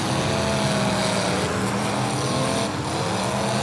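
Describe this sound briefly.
Several full-size derby cars' engines racing on a dirt figure-8 track, overlapping engine notes rising and falling as the drivers rev and lift.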